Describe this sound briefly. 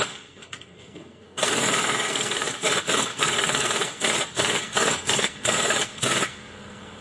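Pneumatic impact wrench running on bolts under a vehicle.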